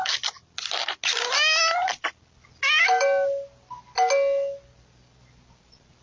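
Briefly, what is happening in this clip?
A domestic cat meowing over and over, about eight loud calls, some short and some drawn out with rising and falling pitch, heard through a doorbell camera's microphone.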